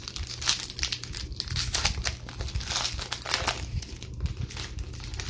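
Foil booster pack wrapper crinkling as it is handled and opened, a rapid string of irregular crackles.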